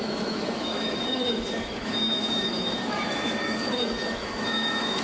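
Passenger train running: a steady rumble of the rail car with high, thin squealing tones from the wheels that come and go.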